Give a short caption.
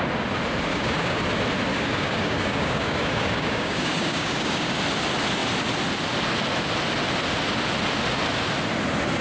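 Steady rush of the Iguazu Falls' huge waterfalls in high, muddy flow: a dense, unbroken water noise. The hiss in its upper range grows and fades several times.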